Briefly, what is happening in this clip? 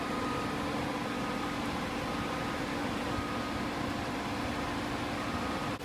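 Combine harvester running steadily under load, a dense engine and machinery hum with a steady drone.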